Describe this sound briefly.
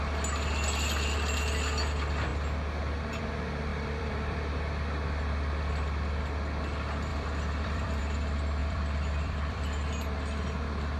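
Engine of a Sperling OTMR-2 track-material reclaimer running steadily with a deep low hum while scrap railroad spikes are unloaded from its extendable hopper onto the ballast.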